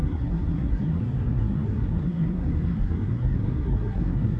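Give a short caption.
Steady cabin noise of a Boeing 757-300 airliner on low final approach, heard from a window seat: a constant low rumble of engines and airflow with a faint steady tone above it.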